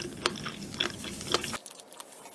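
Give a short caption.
Close-miked chewing and biting of rose tteokbokki, chewy rice cakes and fish cakes in a creamy sauce, with many short wet mouth clicks and smacks.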